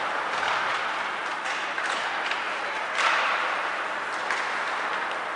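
Ice hockey game sound in an arena: a steady hiss of skates and rink noise, with scattered sharp clacks of sticks and puck, the loudest a little past three seconds in.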